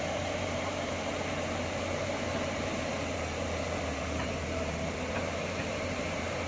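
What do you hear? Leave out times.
Diesel engine of a Tata Hitachi crawler excavator running steadily under load while it works its boom and bucket against a stuck lorry.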